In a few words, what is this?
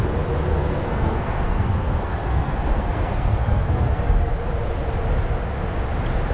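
creek water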